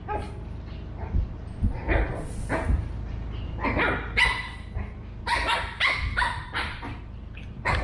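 A pug puppy and a Shih Tzu mix barking and yipping at each other in short high-pitched calls: a few scattered yips at first, then a quick run of barks in the second half.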